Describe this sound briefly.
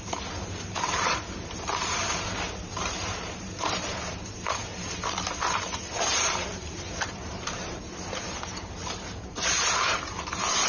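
Gloved hands digging and squeezing through dry, gritty soil and gravel, making irregular crunching and scraping with grainy crackles.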